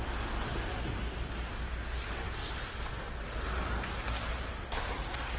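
Ice hockey rink sound during play: skate blades scraping and carving on the ice over a steady low rumble, with a sharp knock about four and a half seconds in.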